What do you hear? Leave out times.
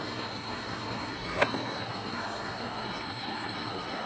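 Shallow forest stream running over rocks, a steady rushing.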